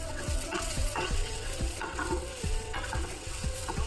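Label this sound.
frying pan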